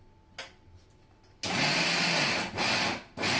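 Electric mixer grinder grinding garlic, green chillies and salt into a coarse paste. A couple of clicks come first, then the motor starts about one and a half seconds in and runs loud, dropping off briefly twice as it is let off and run again.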